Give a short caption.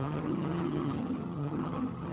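Motocross racing quad's engine being ridden hard around a track.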